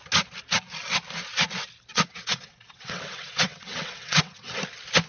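Post hole digger blades jabbing and stirring wet concrete mix at the bottom of a post hole: about a dozen sharp, irregular scraping clacks, with gritty scraping between them.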